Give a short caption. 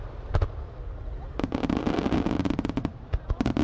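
Aerial firework shells bursting.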